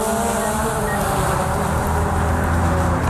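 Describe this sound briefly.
DJI Phantom 4 quadcopter's propellers whirring at full lift as it takes off and climbs: a loud, steady multi-tone whine whose pitch shifts slightly.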